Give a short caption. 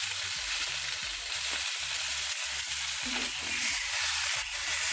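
Skin-on chicken thighs searing skin side down in hot oil in a sauté pan.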